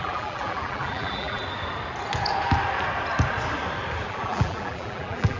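A basketball being bounced on the court floor: about four separate thuds in the second half, unevenly spaced, over a steady background noise.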